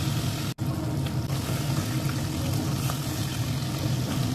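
Kuri fish steaks sizzling steadily as they fry in hot oil in a kadai, with a momentary break in the sound under a second in.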